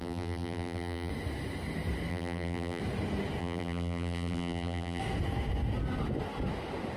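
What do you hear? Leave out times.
JR East 701 series electric commuter train pulling out of the station past the platform: a steady rolling rumble.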